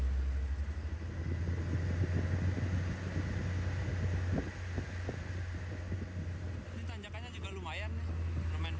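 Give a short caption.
Wind buffeting the microphone on the roof of a moving Isuzu Elf minibus, with the diesel engine running underneath.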